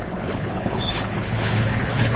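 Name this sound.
vehicle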